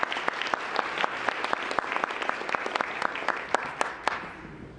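Audience applauding: many hands clapping at a steady level, then fading out about four seconds in.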